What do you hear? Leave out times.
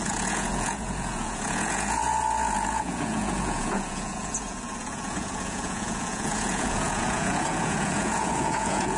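Truck engine sound running steadily.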